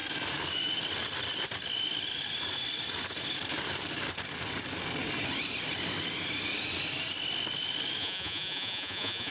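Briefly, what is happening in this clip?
Radio-controlled truck's motor and gears whining close up, the whine rising in pitch as the truck speeds up and falling as it slows, again and again, over the noise of its tyres rolling on pavement.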